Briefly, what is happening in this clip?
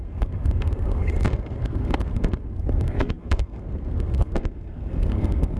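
A dense finale barrage of aerial firework shells bursting in rapid succession.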